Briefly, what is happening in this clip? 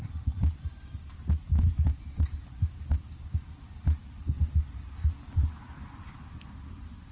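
Irregular low thumps and knocks from a handheld camera being moved and handled close up, with a few sharper clicks among them.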